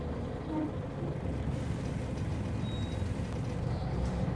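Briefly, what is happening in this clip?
Scania L94UB bus engine and ZF gearbox heard from inside the passenger saloon while the bus is under way, with road and body noise.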